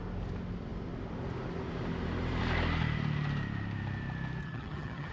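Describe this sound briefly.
Street traffic noise with motor scooter engines.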